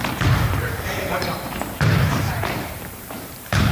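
A volleyball being hit and bouncing in a gym during a serve and pass: three sharp thuds, about half a second in, at two seconds and near the end, each with an echo in the hall.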